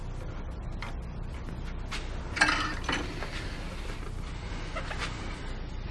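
A few light clicks and knocks, the clearest nearly two and a half seconds in, as a lathe's four-jaw chuck is loosened with its chuck key and a finished wooden platter is taken off, over a steady low hum.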